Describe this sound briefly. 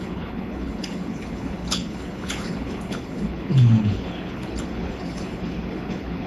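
Close-up eating sounds of people eating rice with their hands: chewing, wet squishing as fingers knead rice with gravy, and many small clicks and smacks.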